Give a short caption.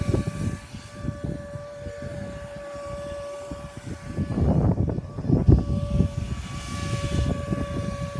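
Spray equipment for a chopped-fiberglass fluid-applied roofing coat running with a steady whine that holds one pitch throughout, with irregular gusts of wind rumbling on the microphone.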